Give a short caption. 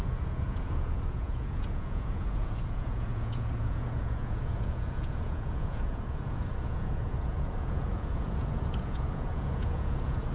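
Steady low rumble of road and engine noise from a car cruising on the highway, heard from inside the car.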